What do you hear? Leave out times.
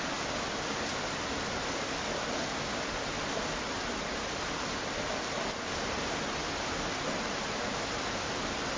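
Steady rain falling on a window pane.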